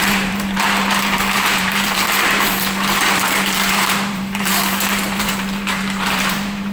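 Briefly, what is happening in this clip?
Clear plastic bag rustling and crinkling in irregular bursts as it is pulled off a new air rifle, over a steady low hum.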